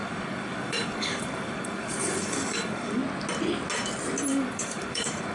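Plastic utensils clinking and scraping against plates while noodles are eaten: a few sharp, irregular clicks, with quieter scrapes between them.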